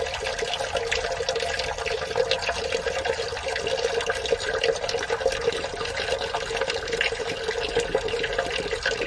agua grifo
just a water flowing out the faucet
faucet, water, fill